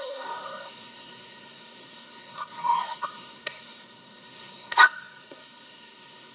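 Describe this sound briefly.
Small dog whining and whimpering in short wavering cries in protest at having her nails clipped.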